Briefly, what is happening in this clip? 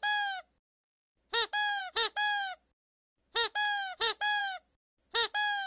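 Squeaky dog toys squeezed over and over.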